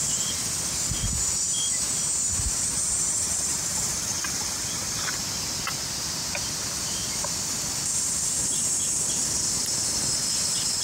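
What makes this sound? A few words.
insects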